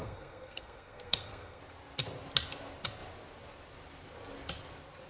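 Several faint, sharp metal clicks, spread irregularly over a few seconds, as the side plate of a Rossi .38 revolver is worked tilted into the frame and pushed forward to seat its small step.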